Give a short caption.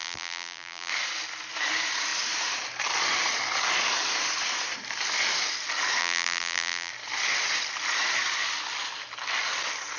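Home-made roller-driven wet tumbler running.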